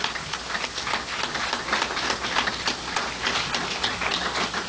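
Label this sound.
clapping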